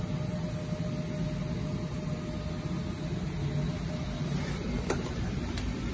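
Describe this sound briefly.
Steady low machinery hum of a machine shop.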